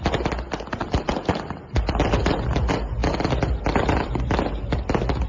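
Fireworks going off close by: a dense, rapid string of crackling pops and bangs, with a steady low rumble joining about two seconds in.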